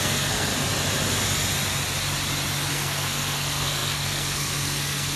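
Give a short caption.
Pressure-washer lance spraying a car's bonnet.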